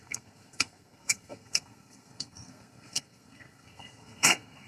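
Eating sounds from a person eating rice and egg curry by hand: irregular sharp smacks and clicks of chewing, roughly one every half second, the loudest about four and a half seconds in.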